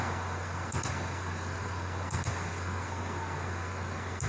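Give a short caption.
Clicking at a computer.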